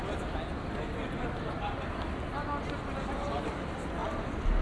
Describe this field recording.
urban soundtrack at alexanderplatz, 1st floor above the rickshaw taxi stand. sounds from various sources - pedestrians, metro tram, train - changing at different speeds. 14.06.2008, 18:20